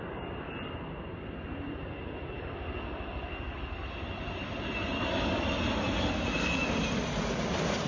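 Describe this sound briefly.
Jet engines of a large air tanker flying low on a retardant-drop pass.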